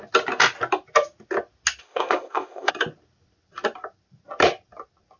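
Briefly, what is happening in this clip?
Hard plastic parts of an AquaClear 30 hang-on-back aquarium filter clicking and knocking irregularly as they are fitted together, a part that is hard to seat.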